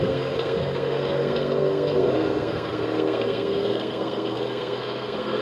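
An engine hums steadily, loudest near the start and easing off slightly toward the end.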